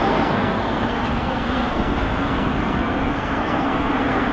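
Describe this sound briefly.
Road traffic noise: a steady hiss of cars on a city street.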